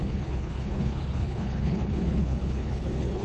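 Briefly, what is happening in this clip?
Steady low rumble of road vehicles.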